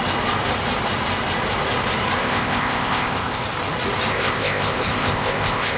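MaK 240B diesel locomotive's engine running steadily at low revs, a constant low hum with an even mechanical noise over it.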